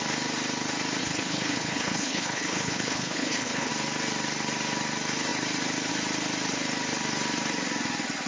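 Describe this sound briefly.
Coleman CT100U mini bike's single-cylinder four-stroke engine running steadily, unloaded with its drive chain off. It breathes naturally aspirated through a home-built plumbing-fitting intake, with its chain-driven supercharger bypassed so no boost is built.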